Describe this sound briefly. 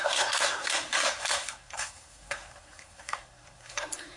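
Sharp plastic clacks and snaps of a foam dart blaster being worked and fired.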